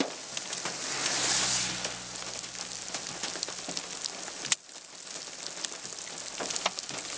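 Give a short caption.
Rain mixed with small hailstones coming down: a steady hiss with scattered sharp ticks of stones striking.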